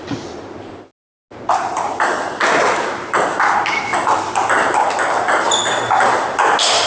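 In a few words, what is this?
table tennis ball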